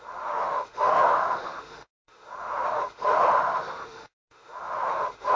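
Auscultated lung sounds, breathing in about three cycles: each an in-breath, a brief pause, then a louder out-breath about as long as the in-breath, the pattern of bronchial breathing.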